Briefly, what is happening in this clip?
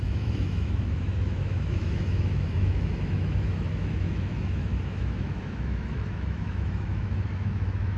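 Steady low rumble of a motor vehicle.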